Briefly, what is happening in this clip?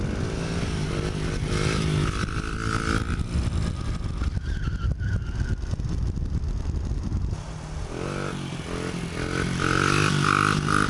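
Honda CRF50 pit bike's small single-cylinder four-stroke engine being ridden, revving up and dropping back again and again, with a steady engine drone underneath.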